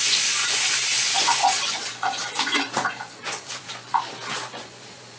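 Cooking liquid in a covered stainless steel pot on high heat, hissing and bubbling. A steady hiss fades after about two seconds into scattered small bubbling pops, which die away near the end.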